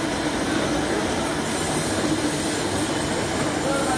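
Large log band sawmill running, its steel band blade cutting through a log: a loud, steady mechanical noise without let-up.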